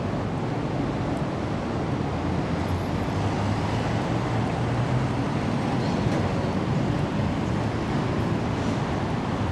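Steady street traffic noise, with an engine hum from a passing vehicle swelling in the middle.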